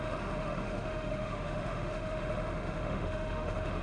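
Covington 6-inch combination lapidary cabbing machine running, its diamond grinding wheels spinning with no stone on them: a steady motor hum with a constant tone.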